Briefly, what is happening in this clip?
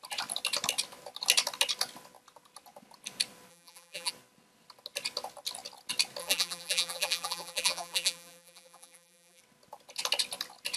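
Computer keyboard being typed on: runs of quick key clicks in bursts, with short pauses between them.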